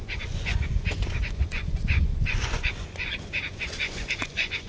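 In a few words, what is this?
partridge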